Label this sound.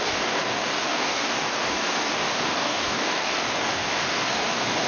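waterfall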